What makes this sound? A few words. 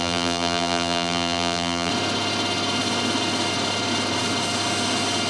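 metal lathe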